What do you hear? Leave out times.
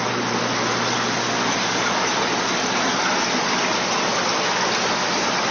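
Aquarium water circulation: a steady rush of splashing water, with a low hum underneath.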